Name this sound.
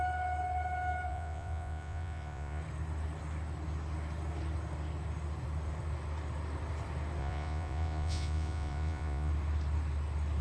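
train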